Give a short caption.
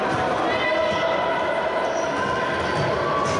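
A futsal ball being kicked and bouncing on a hard indoor court during play, among shouting voices in a large sports hall.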